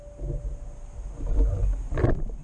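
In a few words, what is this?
air rifle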